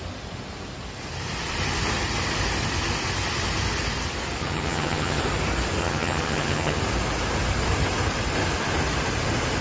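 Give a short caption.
Waterfall's rushing water.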